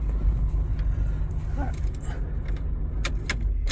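2013 Mercedes-Benz GLK 250 BlueTEC's four-cylinder diesel engine idling, a steady low rumble heard inside the cabin, cut off abruptly at the very end. A few sharp clicks come just before it stops.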